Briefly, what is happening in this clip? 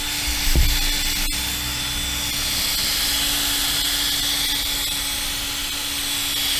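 Power drill driving a 3M headlight-restoration pad against a plastic motorcycle windscreen.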